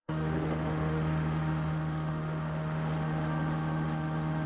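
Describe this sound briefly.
Caterpillar C15 turbo diesel in a Kenworth W900B semi truck running, its sound rising and falling.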